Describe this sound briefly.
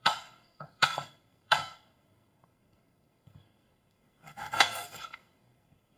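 Kitchen knife cutting tomato and onion on a plate: scattered short cuts and scrapes with gaps between them.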